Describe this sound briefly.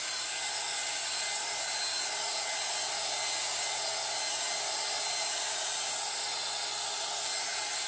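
Handheld heat gun blowing steadily over a tumbler, its note shifting a little as it is moved along the cup.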